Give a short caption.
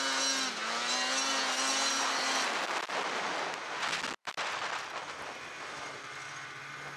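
Snowmobile engine running hard through deep powder, heard from the rider's seat over a loud rush of wind and snow spray, its pitch rising and falling.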